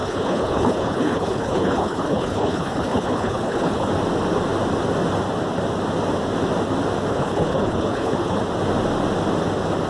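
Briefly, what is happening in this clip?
Mutton karahi curry sizzling steadily in its oil in the karahi pan: the tomato masala, fried until the oil has separated, bubbles and spits as it cooks.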